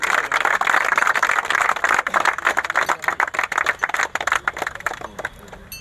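A group of people clapping, a dense patter of many hands that dies away about five seconds in.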